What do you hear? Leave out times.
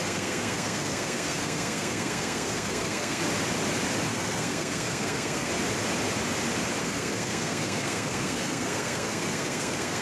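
Rushing water.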